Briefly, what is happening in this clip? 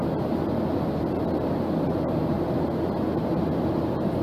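Steady cabin noise of a Boeing 737 airliner in cruise, heard inside the cabin: an even rush of airflow and engine noise with a low hum underneath.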